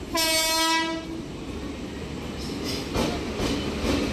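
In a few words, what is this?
train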